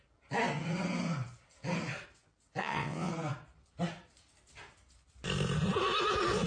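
A corgi growling in four drawn-out, grumbling calls, the first the longest. About five seconds in, a German Shepherd gives a wavering, higher-pitched bark.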